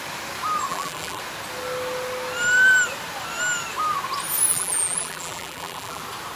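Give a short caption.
Young long-tailed macaque cooing.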